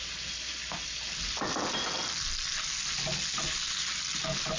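Sliced kielbasa sizzling in bacon grease in a frying pan over medium heat, the sizzle growing louder after about a second and a half. A few light knocks and clatters sound over the sizzle.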